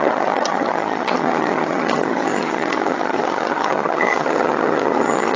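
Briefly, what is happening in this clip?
Mitsubishi Regional Jet's twin Pratt & Whitney PW1200G geared turbofans running steadily at taxi power while the jet rolls slowly along the ground: a continuous engine noise with a low hum of steady tones.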